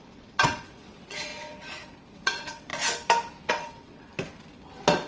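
A cooking utensil clinking and scraping against a pot as cooked ground beef and sausage are added to drained spaghetti noodles: a series of sharp, separate clinks, some with a brief ring.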